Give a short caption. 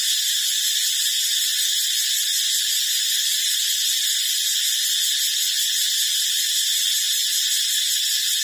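A steady, high-pitched hiss that holds unchanged throughout, with no distinct calls or knocks standing out.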